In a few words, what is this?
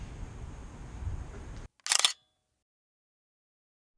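camera shutter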